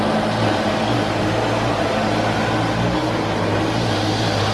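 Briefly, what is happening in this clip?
Neato D6 robot vacuum running, its suction motor and brush giving a steady hum.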